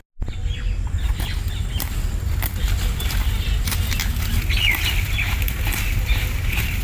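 Sickle cutting dry jantar (sesbania) stalks at the base: sharp, irregular snaps about once a second, with rustling of the stalks. Small birds chirp faintly now and then.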